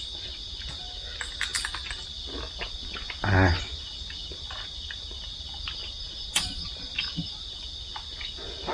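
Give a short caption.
Steady high-pitched chorus of night insects in the forest, running unbroken, with occasional light clicks and knocks from dishes and eating by hand.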